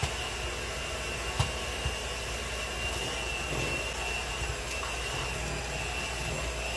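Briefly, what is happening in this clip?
Electric hand mixer running steadily, beating flour into thick peanut butter batter in a plastic bowl.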